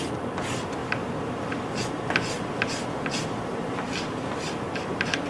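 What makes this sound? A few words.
pastel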